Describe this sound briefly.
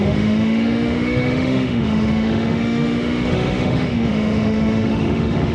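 Honda CRF300L's single-cylinder engine pulling away through the gears.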